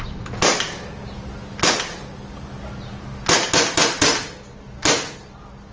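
H&K USP CO2 blowback air pistol firing eight shots, each a sharp crack: three about a second apart, then a quick run of four, then one more near the end.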